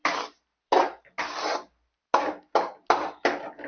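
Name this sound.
spoon stirring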